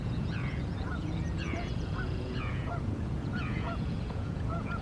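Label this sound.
birds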